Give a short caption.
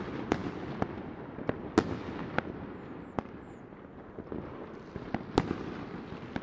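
Fireworks going off all around.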